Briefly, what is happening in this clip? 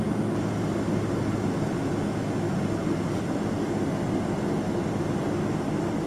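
Boeing 777-200ER engine drone heard inside the cabin, a steady low hum and rush at low thrust while the airliner taxis.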